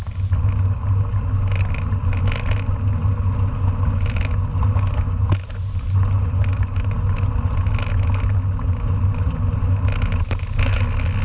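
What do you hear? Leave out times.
Mountain bike rolling over a gravel forest road: a steady low rumble of tyres and wind on the camera microphone, with scattered clicks and rattles from the bike as it goes over bumps.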